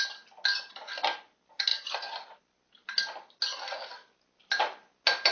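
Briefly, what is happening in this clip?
A spoon scraping and clinking against the sides of a small aluminium pressure cooker as pineapple pieces are stirred. About a dozen strokes, some leaving a brief metallic ring from the pot.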